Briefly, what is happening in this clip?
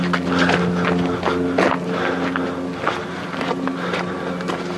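Footsteps of a person walking on a path.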